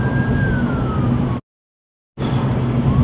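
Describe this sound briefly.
A siren wailing: one slow rise and fall in pitch over a steady low hum.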